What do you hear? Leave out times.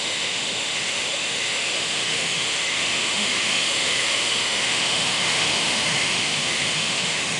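Radio-controlled full-metal Tiger tank model driving across grass, with the steady running noise of its drive motors, gearboxes and metal tracks.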